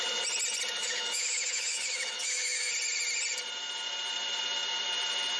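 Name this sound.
lathe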